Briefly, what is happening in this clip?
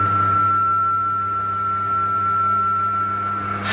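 IMER Masonry 750 masonry saw running, its big blade spinning with a steady high whine over a low motor hum.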